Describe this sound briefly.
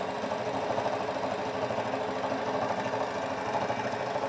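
Homemade permanent-magnet rotor motor-generator running, a steady mechanical whir and buzz from the spinning rotor and pulsed coils.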